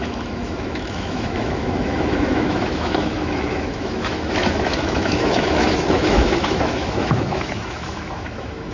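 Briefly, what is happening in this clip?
Demolition excavator breaking up a concrete building with its hydraulic crusher: the machine's engine runs steadily under continuous crunching and grinding of concrete.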